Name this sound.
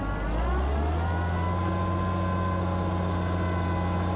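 tractor engine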